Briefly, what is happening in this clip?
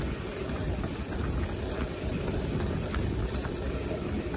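Steam-hauled passenger train behind an LMS Black 5 locomotive on the move: a steady, loud rumble of wheels and running gear on the track.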